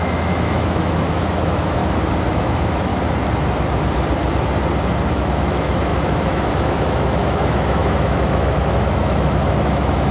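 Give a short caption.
Steady engine drone of a boat under way, with a constant rush of wind and water noise over it.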